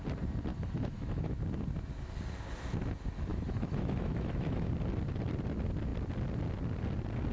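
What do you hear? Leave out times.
Motorcycle running on the move, its engine under strong wind noise buffeting the microphone.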